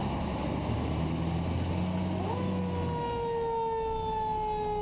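Fire engine's siren heard from inside the cab over the truck's engine drone. About two and a half seconds in, the siren tone sweeps up, then holds and slowly slides down in pitch.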